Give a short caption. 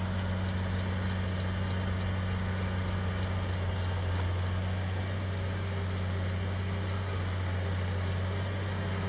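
A 180 hp chipped Steyr tractor's engine running steadily under load as it drives a Vicon RV4216 round baler through the PTO shaft, the baler picking up and pressing wheat straw with its chopping knives engaged. The machinery adds a light rattle over the steady engine hum.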